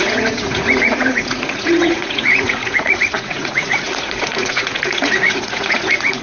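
A flock of domestic ducks calling, with short high notes in quick runs of three or four and lower short calls in between. Scattered clicks and splashes come from bills dabbling in a tub of water.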